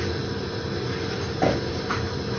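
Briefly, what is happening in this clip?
Steady hiss of a gas hob burner under a frying pan, with a few brief scrapes as a flour tortilla wrap is pressed and turned in the dry pan.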